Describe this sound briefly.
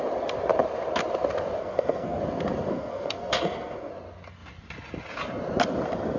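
Skateboard wheels rolling on a concrete skatepark surface, with sharp clacks of the board.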